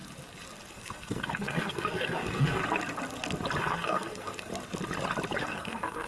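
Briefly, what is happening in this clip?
A scuba diver's regulator breathing underwater.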